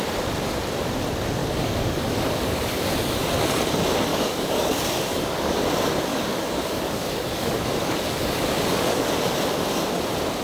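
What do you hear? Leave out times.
Choppy surf and wind blowing across the microphone: a loud, steady rush of noise.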